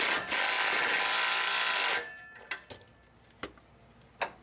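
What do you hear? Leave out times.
Scattered metal clinks, knocks and scraping from hands and tools fitting a new exhaust section (catalytic converter and resonator pipe) under a car.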